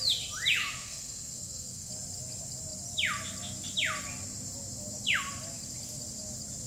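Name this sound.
bird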